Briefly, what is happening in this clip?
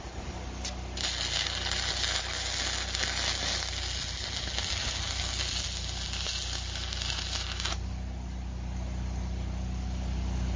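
MIG welding.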